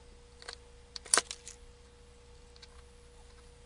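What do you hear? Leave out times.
A few sharp small clicks and taps of a stripboard and wires being handled.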